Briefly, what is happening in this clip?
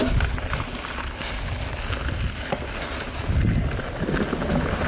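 Mountain bike rolling down a dirt trail: the tyres running over dirt and loose stones.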